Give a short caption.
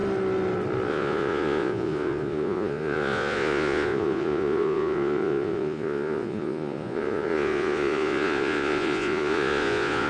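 Motorcycle engine running hard while riding, its pitch rising and falling with the throttle and dipping several times, over a steady rush of noise.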